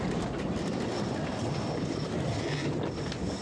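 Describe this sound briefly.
Sailing yacht's sheet winches clicking rapidly as the crew grind and haul in the sheets during a tack, over steady wind and water rushing along the hull.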